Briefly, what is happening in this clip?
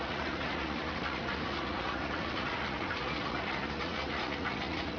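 Dates washing and drying line running.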